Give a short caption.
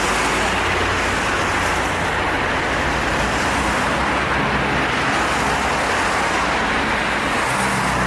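Road traffic on a multi-lane city street: cars passing one after another, a steady rush of tyres and engines that swells as each goes by.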